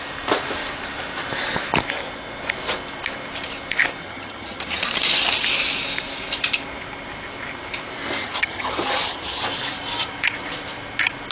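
Handling noise on a white wire bird breeding cage: scattered light metallic clicks and clinks, with a rustling patch about five and a half seconds in.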